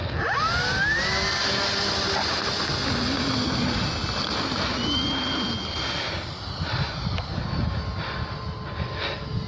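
Electric motor and propeller of a FlightlineRC Spitfire radio-control model plane powering up for take-off: a whine that rises in pitch about half a second in and then holds steady as the model runs across the grass and climbs away. Wind rumbles on the microphone throughout.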